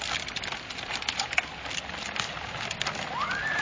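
Hard plastic wheels of a child's tricycle and a small bicycle rolling over concrete paving slabs: a continuous crackling rattle with many small clicks. A short high squeal rises and holds near the end.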